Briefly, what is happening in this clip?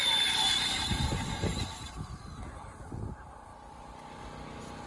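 RC car motor at full throttle for a hill-climb run.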